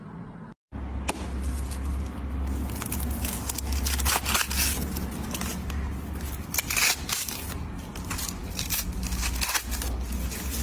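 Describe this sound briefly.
Watermelon being torn apart by hand, the crisp flesh and rind cracking and crackling irregularly over a steady low rumble.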